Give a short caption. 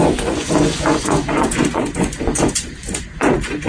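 Klister base grip wax being rubbed by hand into the kick zone of a cross-country ski: a run of faint, quick, squeaky rubbing strokes.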